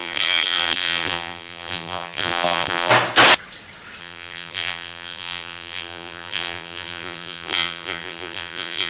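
Metal hand tools clinking and clattering against a cylinder head and a metal workbench as a ratchet and socket are worked and set down. The loudest is a dense rattle lasting about a second, some two and a half seconds in, with a few lighter clinks later.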